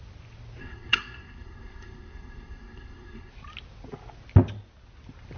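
Metal hand tools being handled: a sharp click a little over half a second in, a few light ticks, then a louder knock near the end, over a faint steady low hum.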